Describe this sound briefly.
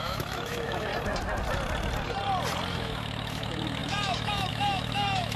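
Mini tractor engine running steadily at a low, even pitch.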